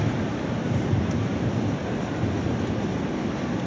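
Steady low rumble of a large indoor arena's ambience: crowd murmur from packed stands and hall noise. A sharp click right at the start and a fainter one about a second later.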